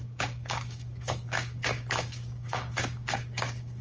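Tarot cards being handled, giving a run of short card clicks at about three a second, over a faint steady low hum.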